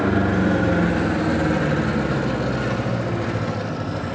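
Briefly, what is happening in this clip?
Road traffic: the engines of passing vehicles, swelling and fading as each goes by.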